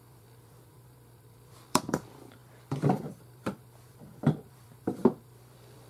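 A handful of sharp clicks and knocks, some doubled and one a short rattle, as makeup items and brushes are picked up and set down on a table, starting about one and a half seconds in. A faint steady low hum runs underneath.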